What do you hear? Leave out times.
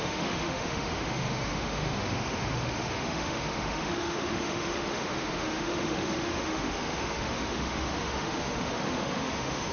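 TIG welding: a steady, unbroken hiss at an even level, with no crackle or popping.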